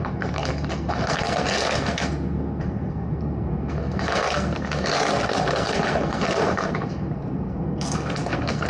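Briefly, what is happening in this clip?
Crinkly snack-chip bags being handled, rustling and crackling in three bouts.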